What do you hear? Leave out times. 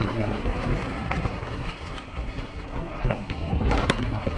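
Mountain bike rolling fast down a dirt forest trail, heard through an action camera's microphone: a steady low rumble of knobby tyres and wind buffeting the mic.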